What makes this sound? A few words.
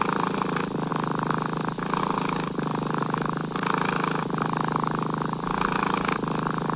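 cat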